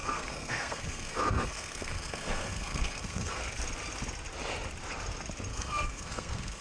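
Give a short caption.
Enduro mountain bike descending at speed: running noise with many scattered knocks and rattles.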